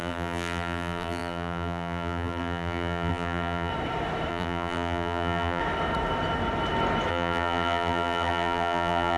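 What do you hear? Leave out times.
A DB Cargo Class 66 diesel-electric locomotive, with its two-stroke V12 engine, approaches at low speed and passes close by. It grows steadily louder, and a steady high whine sits over the engine rumble.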